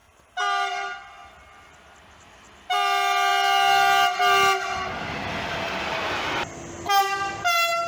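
Electric locomotive horns. One gives a short blast, then a long blast followed by a short one as a freight train runs past with a rumbling wheel noise. Two more short horn blasts come near the end.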